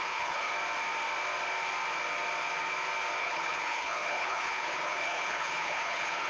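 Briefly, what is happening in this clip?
Machinery running steadily: a constant mechanical hum with a steady high whine, unchanging in pitch and loudness.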